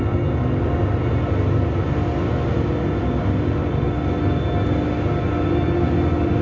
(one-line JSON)
{"title": "neoscenes: Splinter Orchestra at the ABC, live", "latitude": "-33.88", "longitude": "151.20", "altitude": "20", "timezone": "Australia/NSW"}